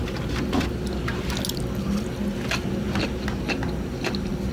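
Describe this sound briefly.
Close-up chewing of sushi with the mouth closed: soft, irregular mouth clicks and smacks.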